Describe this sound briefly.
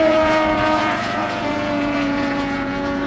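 Desert Aircraft DA170 twin-cylinder two-stroke petrol engine driving the propeller of a 40% Krill Yak 55 model aerobatic plane in flight.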